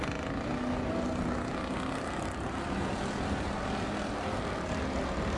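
A pack of dirt-track stock cars racing around the oval, their engines blending into a loud, steady drone.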